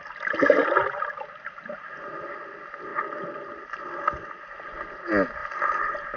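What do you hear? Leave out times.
Water slapping and splashing around a camera at the sea surface.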